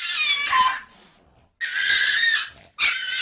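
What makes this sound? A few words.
dog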